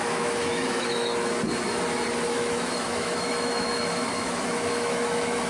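Canister vacuum cleaner running steadily, a constant rushing noise with a steady hum, while its floor head is pushed across the floor. A single short knock comes a little under one and a half seconds in.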